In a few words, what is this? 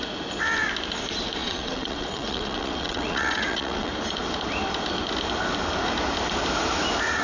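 crow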